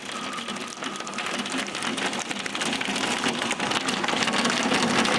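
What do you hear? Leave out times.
Torrential storm downpour pelting the ground and a wall, a dense hiss full of sharp impacts.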